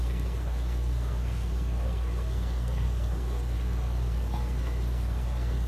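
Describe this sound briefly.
Reef aquarium water trickling and dripping faintly over a steady low hum, with the tank's circulation pumps running.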